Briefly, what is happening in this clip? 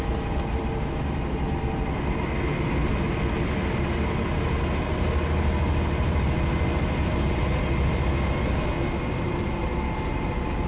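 Scania CN94UB Omnicity single-deck bus under way, heard from inside the saloon: a steady drone of diesel engine, drivetrain and road noise, with faint thin whining tones held steady above it.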